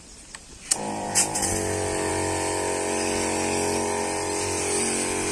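Electric pump of a battery-powered knapsack sprayer switching on with a click about half a second in, then running with a steady hum while the lance sprays.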